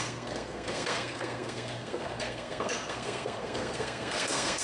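Motorized glass-panel sectional garage door lowering, its opener running with a steady low hum and small clicks and rattles from the panels. A louder rattling noise comes near the end.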